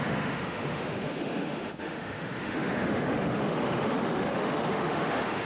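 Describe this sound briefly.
Sea surf: a steady rush of waves that swells and eases a few times.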